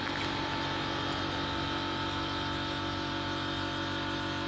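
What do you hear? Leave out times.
Steady machine hum with several fixed tones.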